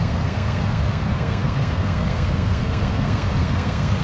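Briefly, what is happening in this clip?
John Deere S780 combine harvesting corn.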